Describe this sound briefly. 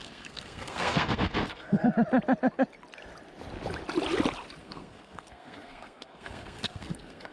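Shallow river water splashing and sloshing around hands and waders as a salmon is held in the current and let go, in irregular surges.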